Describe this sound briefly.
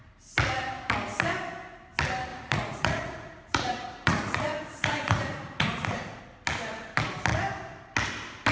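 Tap shoes striking a studio floor in quick rhythmic clusters of sharp taps, each group ringing briefly in the room, as a beginner tap routine is danced.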